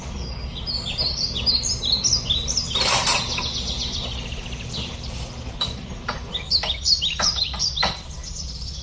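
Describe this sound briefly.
A metal spoon stirring a thick yogurt raita in a stainless steel bowl, with a few sharp clinks as it knocks against the bowl.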